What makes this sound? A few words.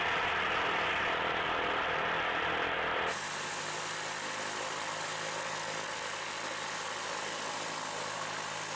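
airplane engine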